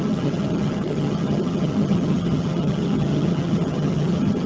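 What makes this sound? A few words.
car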